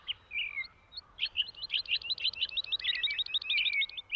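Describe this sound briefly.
A songbird singing: a run of varied quick chirps and whistles, a short pause.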